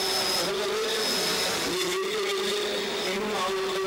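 A man's voice through a microphone and loudspeakers, holding long, wavering pitched notes with a few glides, as in singing or chanting.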